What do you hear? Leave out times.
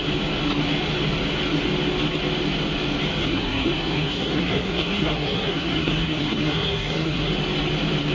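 Horizontal metal-cutting band saw running steadily, its blade working through 3-inch 1018 steel round stock; a steady hum with a high whine over it.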